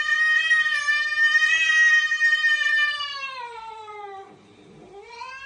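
A cat meowing: one long drawn-out meow that holds steady and then falls in pitch at its end, followed a moment later by a second, shorter meow that rises in pitch.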